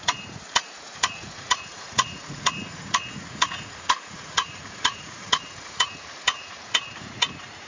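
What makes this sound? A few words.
sprinkler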